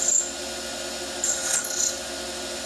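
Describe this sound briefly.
Small jeweller's bench lathe running with a steady hum while a hand-held cutting tool scrapes silver from the inside of a spinning sterling silver ring, enlarging it by one size.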